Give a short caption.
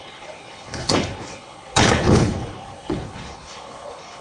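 Knocks and heavier thuds of long boards being lifted and set down on a canopy frame.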